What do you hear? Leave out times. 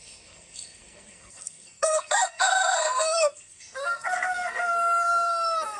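Roosters crowing one after another.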